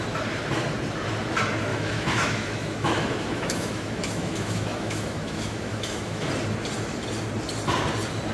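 Knife cutting a stingray: irregular short knocks and scrapes over a steady background hum, with a louder thump at the very end.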